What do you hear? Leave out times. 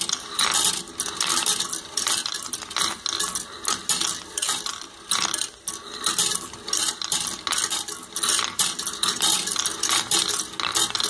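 Steel balls rolling and clattering along the brass-rod tracks of a wooden marble machine.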